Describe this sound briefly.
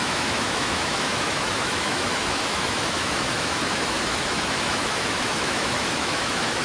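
Twin Falls, a two-stream waterfall cascading down rock ledges: a steady, unchanging rush of falling water.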